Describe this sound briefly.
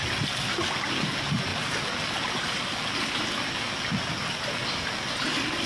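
Water trickling and lapping against a wooden canoe as it glides along a river, with small irregular gurgles over a steady high hiss.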